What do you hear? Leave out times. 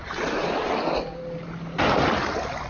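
Shallow seawater sloshing and small waves washing.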